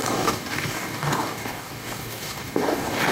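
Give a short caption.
Wooden spatula folding whipped egg whites into chocolate batter in a metal bowl: faint, irregular wet squishing and scraping strokes.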